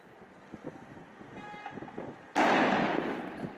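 A single loud bang about two-thirds of the way in, cutting in suddenly and fading away over about a second.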